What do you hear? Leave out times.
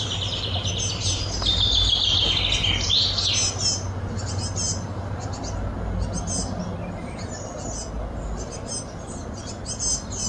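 Birds singing outdoors.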